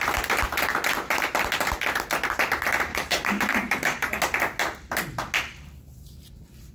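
A small audience clapping in welcome for about six seconds, individual claps easy to pick out, then stopping.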